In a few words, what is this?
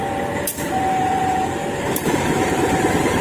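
diesel locomotive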